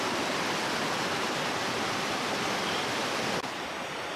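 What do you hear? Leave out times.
Rushing water: a steady, dense hiss-like rush with no rhythm.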